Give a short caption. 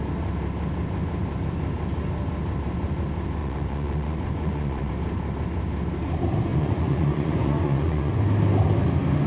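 Cummins ISL9 diesel engine of a 2011 NABI 40-SFW transit bus, heard from the rear seats near the engine, running steadily.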